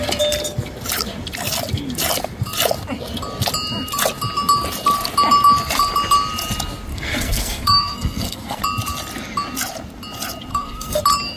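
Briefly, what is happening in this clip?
Hand-milking a goat into a metal bowl amid a herd of goats.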